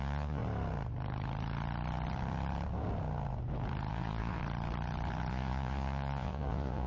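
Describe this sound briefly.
Harley-Davidson Road Glide's V-twin running loud and steady under way at road speed. The engine pitch slowly rises and falls, with a few brief breaks as the throttle changes.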